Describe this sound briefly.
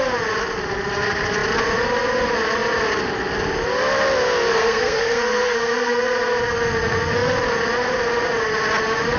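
Racing quadcopter's electric motors and propellers whining, heard from the onboard camera: one buzzing pitch that keeps rising and dipping with the throttle as it flies.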